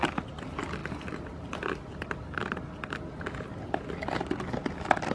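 Goats eating from a hand at close range: irregular chewing and crunching noises with short clicks.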